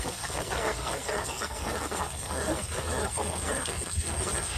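A flock of domestic ducks foraging, giving soft, irregular quacks.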